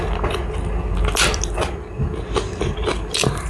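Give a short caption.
Close-up chewing of a mouthful of ivasi herring: wet mouth smacks and soft squelching, broken by a few short sharp clicks.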